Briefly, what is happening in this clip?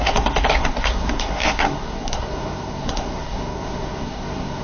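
Computer keyboard typing.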